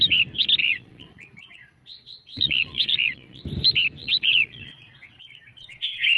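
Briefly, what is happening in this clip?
Female red-whiskered bulbul calling.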